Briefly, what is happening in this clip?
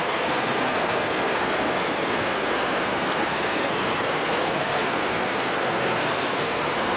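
Steady, even rush of flowing water from a river and waterfall.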